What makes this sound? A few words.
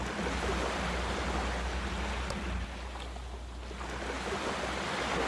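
ambient noise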